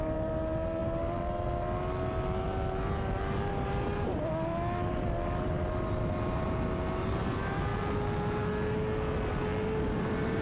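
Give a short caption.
Sportbike engine heard from the rider's seat.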